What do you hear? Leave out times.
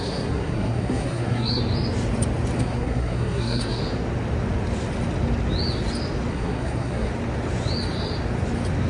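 Creek water running steadily under a low, steady hum.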